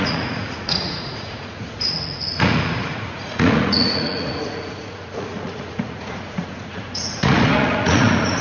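Basketball bouncing on a wooden gym floor during play, with short high sneaker squeaks and players' voices calling out. The sounds echo around a large sports hall.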